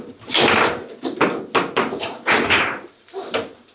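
A table football table in play. There is a loud bang about half a second in, then a quick, uneven run of sharp knocks and clacks from the ball and the rods.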